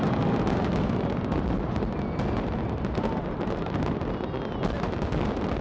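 Fireworks grand finale: a dense, continuous barrage of aerial shell bursts, the bangs overlapping so closely that they run together without a pause.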